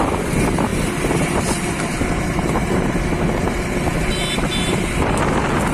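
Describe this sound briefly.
Steady, loud rush of wind and engine noise from riding a motorcycle at speed.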